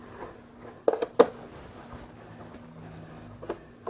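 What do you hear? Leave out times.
Handling noise from a plastic radio-control transmitter: scattered light clicks and knocks of its hard plastic case as it is turned over and set down.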